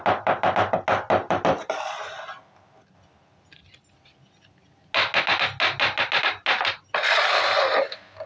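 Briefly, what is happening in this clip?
Small plastic toy kitchen pieces clicking and clattering in quick runs of taps.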